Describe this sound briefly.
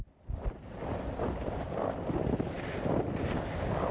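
Wind buffeting the microphone, rising and falling in gusts, with a heavy low rumble.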